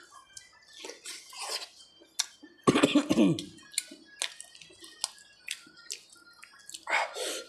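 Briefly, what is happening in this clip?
Close-miked mukbang eating sounds: a man chewing and lip-smacking as he eats rice and chicken with his fingers, with many short wet clicks.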